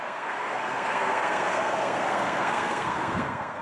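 Tesla Model X electric SUV driving past, heard as tyre and road noise with no engine sound. The noise grows louder over the first second or two and fades toward the end.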